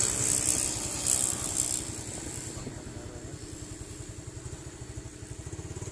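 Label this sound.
motorcycle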